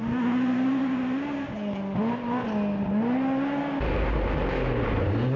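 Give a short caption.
Mk2 Ford Escort rally car's engine revving hard on a gravel stage, the pitch climbing and dropping several times as the driver lifts and changes gear through the chicane.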